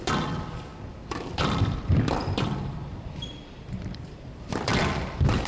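Squash ball being struck by rackets and hitting the walls of a glass court during a rally: a series of sharp, irregular knocks, the loudest two near the end.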